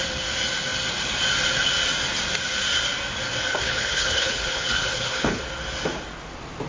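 A long, steady, high-pitched squeal of several pitches at once, which stops abruptly about six seconds in. A few sharp knocks follow it.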